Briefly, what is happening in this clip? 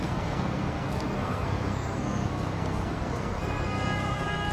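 Steady city traffic noise with a low hum underneath.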